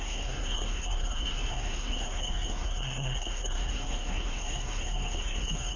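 A distant full chorus of spring peepers: many high peeps overlapping into a faint, continuous, sleigh-bell-like trill.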